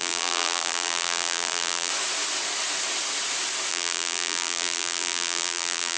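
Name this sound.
hose nozzle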